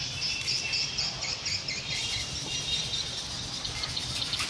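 Outdoor street ambience: a steady low rumble with short high chirps repeating about three times a second through the first half, then more scattered.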